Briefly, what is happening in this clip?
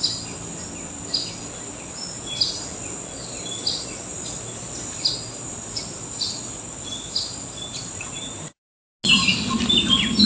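Tropical forest ambience: birds chirping and giving short rising whistled notes over a steady high-pitched drone.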